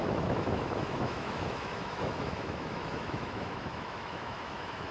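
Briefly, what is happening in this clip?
Wind rushing over the microphone of a camera riding on a moving car, with a faint steady whine underneath.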